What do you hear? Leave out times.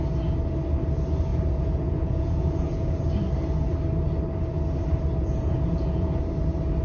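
Steady low mechanical rumble with a constant mid-pitched hum.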